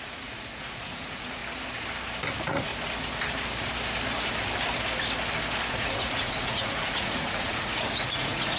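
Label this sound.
knife chopping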